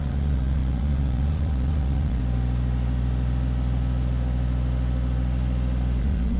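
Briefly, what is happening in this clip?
Compact tractor engine working hard as its front loader pushes dirt.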